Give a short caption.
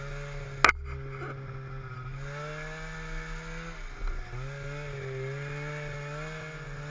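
Snowmobile engine running at trail speed, its pitch wavering as the throttle is eased and opened.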